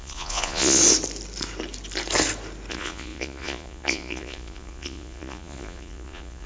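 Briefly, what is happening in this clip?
Close-up sound of a person biting and chewing crunchy food.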